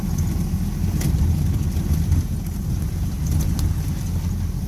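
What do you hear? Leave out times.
Flat-fender Jeep running steadily under way on a gravel road, a continuous low engine rumble with tyre and road noise, heard from inside the open cab.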